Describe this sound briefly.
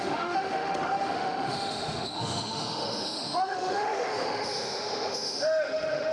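Basketball bounced on a wooden sports-hall floor during live play, with sneakers squeaking and players calling out, all echoing in the large hall.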